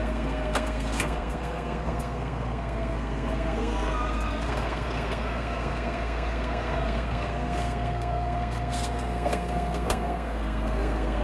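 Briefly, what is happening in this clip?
Landini Blizzard 65's Perkins 4.0-litre four-cylinder diesel running steadily while the tractor pulls a fixed-tine harrow, with a steady whine over the engine rumble. A few sharp knocks and rattles break in now and then.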